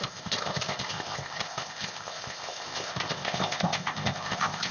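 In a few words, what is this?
fish splashing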